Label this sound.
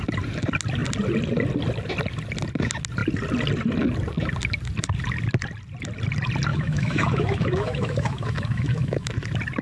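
underwater water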